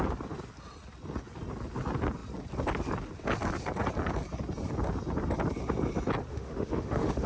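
Strong wind buffeting the microphone in uneven gusts, with a few sharp clicks in the middle of the gusts.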